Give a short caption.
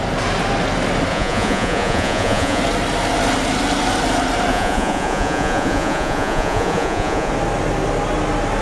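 Steady machinery noise from a tuna carrier ship and its cargo-crane winch as it lowers and hoists slings of bluefin tuna.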